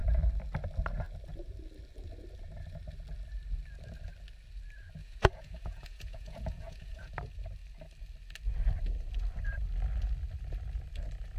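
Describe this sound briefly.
Muffled low rumble of water moving past a camera in an underwater housing as the diver swims, with scattered sharp clicks.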